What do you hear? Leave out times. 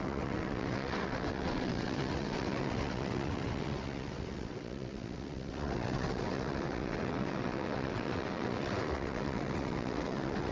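Ocean surf breaking on a sandy beach.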